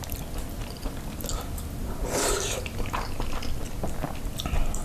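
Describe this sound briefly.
Close-miked chewing of spicy braised kimchi and pork belly with rice: wet smacking and crunching mouth sounds. A few louder breathy bursts break in.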